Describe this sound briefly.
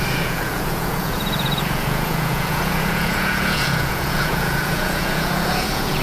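KiHa 40 diesel railcar's engine running with a steady low drone.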